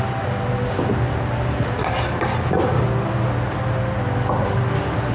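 Metal bench scraper chopping down through scone dough onto a wooden butcher block: about five sharp knocks at uneven intervals, over a steady low hum.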